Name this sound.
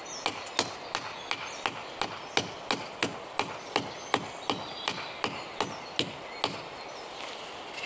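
wooden stick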